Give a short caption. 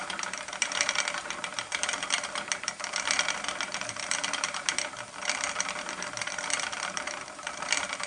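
Old wooden spinning wheel running as wool is spun.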